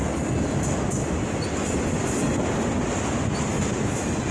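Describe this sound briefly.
CN freight train of autorack and covered hopper cars rolling past close by: a steady rumble of steel wheels on rail with a regular clickety-clack of wheels over rail joints and a thin high steady whine.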